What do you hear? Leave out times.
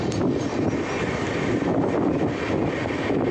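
Durg–Nautanwa Express passenger train running at speed, heard from an open coach doorway: a steady rumble of wheels on the rails with air rushing past.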